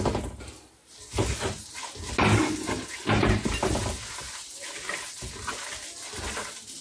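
Ground beef being pushed off a plate into a mixing bowl with a slotted spatula, with a few sharp knocks of spatula and plate against the bowl, the two loudest about two and a half and three and a half seconds in. Then softer, quieter sounds of the meat mixture being kneaded by hand.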